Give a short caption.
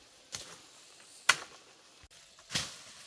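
A hand tool struck repeatedly while digging out tubers.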